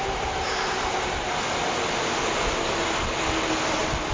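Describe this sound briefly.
Subway train pulling into an underground station platform and slowing, with a steady rushing running noise that grows louder and a faint steady whine over it.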